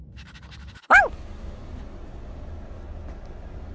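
A golden retriever gives one short, loud bark, falling in pitch, about a second in, after a run of faint ticks.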